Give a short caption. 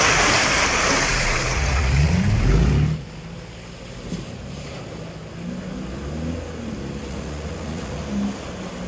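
Off-road 4x4 engine revving as the vehicle drives through deep water.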